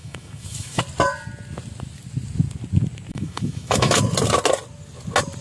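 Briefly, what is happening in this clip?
Eggs being set down into a stainless steel bowl, clicking and clinking against the metal and against each other.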